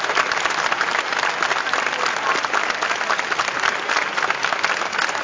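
Audience applauding steadily, many hand claps blending together.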